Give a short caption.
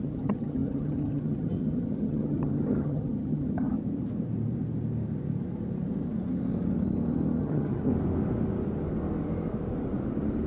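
Motorcycle engine running steadily while under way, with a low wind rumble on the microphone.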